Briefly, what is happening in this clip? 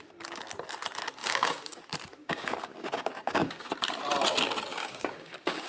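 Hands opening a cardboard hobby box of trading cards and handling the foil-wrapped packs inside.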